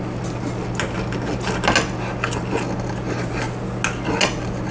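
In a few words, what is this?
cutlery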